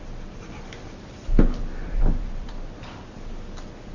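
Two soft thumps on the craft table a little over half a second apart as a liquid glue bottle is set down and glued paper is pressed onto a cardstock box, with a few faint light ticks of paper handling.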